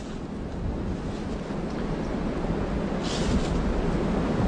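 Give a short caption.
Wind buffeting the camera microphone: a steady, loud rushing with a deep low rumble, growing slightly louder.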